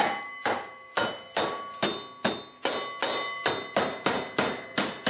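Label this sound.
mallet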